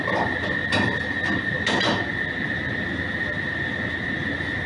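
Metal pans and utensils clanking on a commercial gas range: a few sharp knocks, roughly a second apart, two of them close together about two seconds in. Under them run a steady high-pitched whine and a background hiss.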